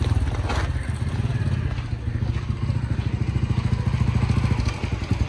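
A small engine running steadily in the background, a low pulsing hum that fades about five seconds in, with a couple of short clicks near the start.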